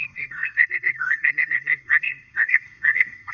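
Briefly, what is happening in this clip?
Wild-caught white-rumped shama singing.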